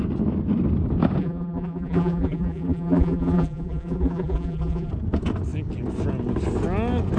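Casters of a loaded metal flatbed store cart rolling over wet concrete and asphalt: a steady rumble with irregular knocks and rattles. A short rising squeal comes near the end.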